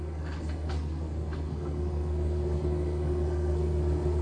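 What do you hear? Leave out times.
A steady low engine drone, with sharp metal clanks and scrapes from a diamond-plate metal dock plate being handled and set against a trailer's metal floor.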